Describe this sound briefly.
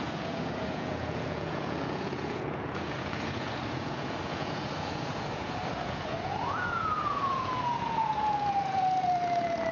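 Harley-Davidson V-twin motorcycles rumbling past one after another at low speed. A siren sounds over them.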